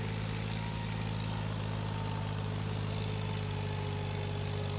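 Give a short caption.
A John Deere 5042D tractor's three-cylinder diesel engine running steadily under load while cultivating, heard from the driver's seat. The drone holds an even pitch and loudness throughout.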